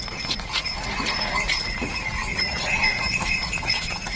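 Herd of small livestock with bells clinking and jingling, many short clicks over faint steady ringing.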